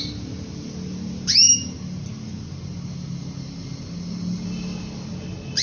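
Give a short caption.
Female domestic canary calling for a male.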